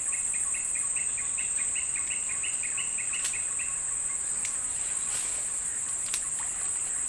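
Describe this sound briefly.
Steady high-pitched insect drone of tropical forest, with a bird giving two long runs of rapid repeated chirps and a few faint clicks.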